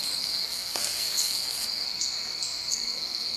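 Outdoor insect chorus: a steady, high-pitched trill like crickets, with short high chirps repeating about every half second.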